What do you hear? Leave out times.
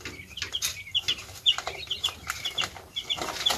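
Brood of day-old quail chicks peeping.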